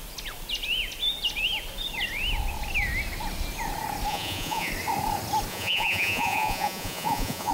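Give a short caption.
Wild birds calling: many short, quick chirps and whistled notes throughout.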